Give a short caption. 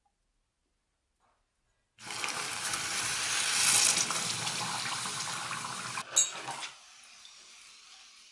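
A steady machine hum with a low drone while molten metal is poured into a casting flask.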